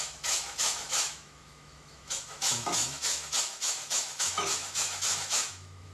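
A lemon rubbed up and down a metal box grater, grating off its peel: a rasping stroke about three times a second, in two runs with a pause of about a second between them.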